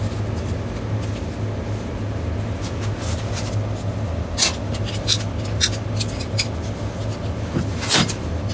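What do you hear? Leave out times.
Compact wire cutters snipping through the stainless steel rods of a drain grate.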